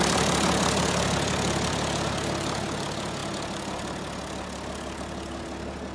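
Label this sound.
tractor engine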